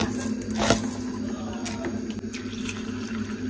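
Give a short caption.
Wet soaked rice scraped and tipped from a steel bowl into a stainless-steel mixer-grinder jar: soft squishy scrapes and small clicks of grains and metal over a steady low hum.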